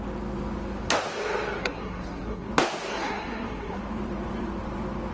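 Two shots from an HK USP .45 pistol in an indoor range, the first about a second in and the second under two seconds later, each with a short echo off the range walls, over a steady low hum.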